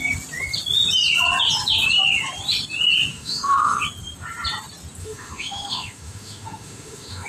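Small birds chirping in short, quick calls, busiest in the first half and thinning out toward the end.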